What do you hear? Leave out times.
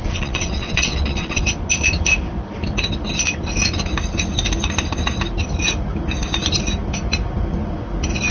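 Thick crab curry sauce simmering in a pan.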